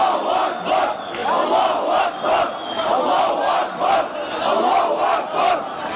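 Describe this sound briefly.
A large crowd of street demonstrators chanting slogans together in rhythm.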